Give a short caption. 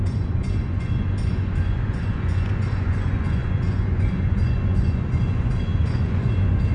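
Approaching diesel freight locomotive, its engine rumble growing louder.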